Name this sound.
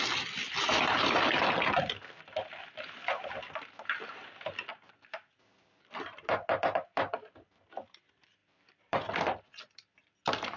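plastic bag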